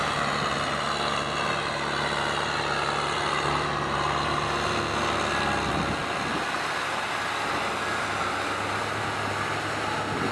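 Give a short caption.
Kubota M6040SU tractor's four-cylinder diesel engine running steadily under load as it drags a rear rotary tiller through flooded paddy mud.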